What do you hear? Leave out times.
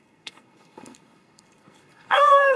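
Beagles barking and yipping as they play-wrestle.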